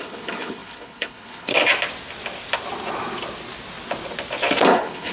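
Scattered small clicks and taps of hands handling a small cordless drill motor and fitting its wire connectors to the drill's switch, with a sharper knock near the end.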